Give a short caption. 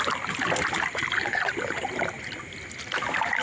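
Wet gill net hauled by hand over the side of a small boat, water dripping and trickling off the mesh with scattered knocks and rustles of net and sardines.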